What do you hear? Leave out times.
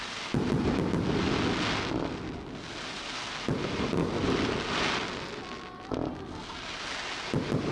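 Sato Enka aerial fireworks going off in a rapid string.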